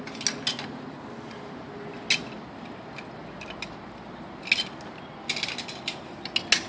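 Metal rope-rescue hardware clinking as a pulley and locking carabiner are handled and clipped onto the anchor: scattered sharp metallic clicks, a few at a time, with a quick run of them near the end.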